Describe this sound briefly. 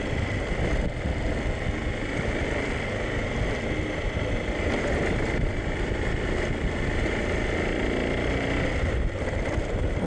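Motorcycle engine running steadily while the bike is ridden along a dirt road, with continuous low rumble from wind and the road.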